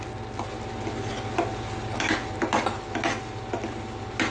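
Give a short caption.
A spoon stirring thick ridge-gourd and moong dal kootu in a pan, knocking and scraping against the pan several times at irregular intervals. A steady faint hum runs underneath.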